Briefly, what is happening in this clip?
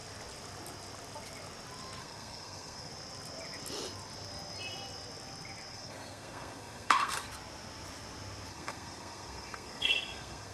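Metal cooking pot and utensils clinking a few times.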